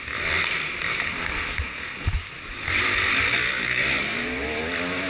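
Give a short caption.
Off-road dirt bike engine heard from the rider's helmet, revving up and down over and over as the bike is raced around a dirt track.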